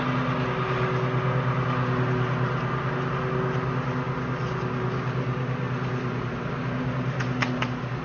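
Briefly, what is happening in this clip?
A steady electric motor hum, like a fan or other running appliance.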